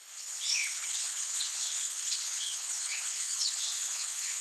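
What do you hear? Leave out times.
Outdoor nature ambience.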